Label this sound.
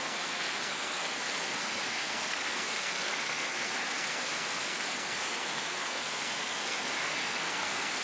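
rain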